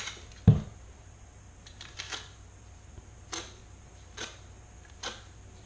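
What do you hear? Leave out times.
Irregular taps, clicks and clinks of a Kerdi-Line stainless steel linear drain and tools being handled and pressed into thinset.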